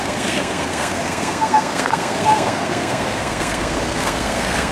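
Steady rushing of a rain-swollen stream overflowing as muddy floodwater across a gravel track, with a few faint clicks.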